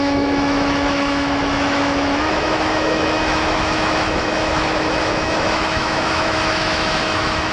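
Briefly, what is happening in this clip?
Electric motor and propeller of an 8S FPV flying wing, heard from its onboard camera: a steady whine with wind rushing over the microphone.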